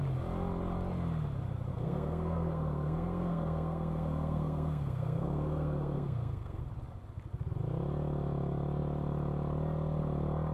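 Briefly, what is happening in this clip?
Yamaha R15 V3's 155 cc single-cylinder engine running under load on a rough dirt track. It holds a steady pitch.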